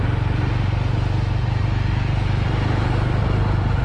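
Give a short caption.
Yezdi motorcycle engine running at a steady speed while riding, with road and wind noise.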